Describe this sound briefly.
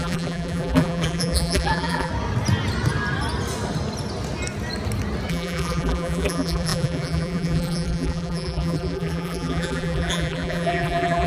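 Basketball game in a large echoing gym: a basketball bouncing on the hardwood court amid a continuous din of players and spectators calling out.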